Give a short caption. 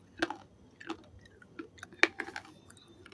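A person biting into and crunching a hard, chalky white stick of slate pencil or clay. A few sharp crunches.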